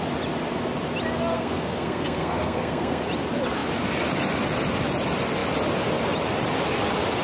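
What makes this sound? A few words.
gull chick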